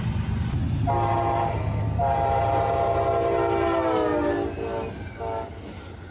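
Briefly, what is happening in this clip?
Diesel freight locomotives rumbling past while sounding multi-chime air horns: a short blast.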